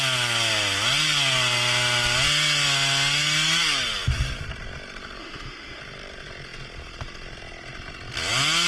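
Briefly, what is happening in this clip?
Top-handle chainsaw cutting maple limbs: two short revs.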